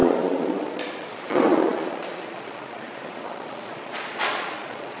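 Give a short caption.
Background noise of a large, echoing meeting hall, with scattered light knocks and clicks from handling papers and objects on tables.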